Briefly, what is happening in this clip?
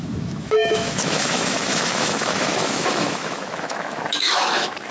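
Cooking sounds: liquid being stirred and poured.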